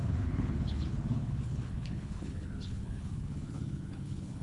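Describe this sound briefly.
A motorcycle engine running steadily close by, a low rumble.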